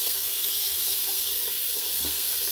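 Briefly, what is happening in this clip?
Steady bright hiss with a low hum underneath and a few faint clicks scattered through it.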